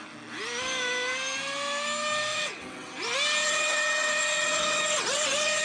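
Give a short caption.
Handheld gasoline leaf blower revving up from a low speed.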